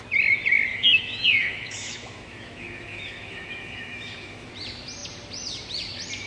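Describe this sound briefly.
A flock of American robins calling.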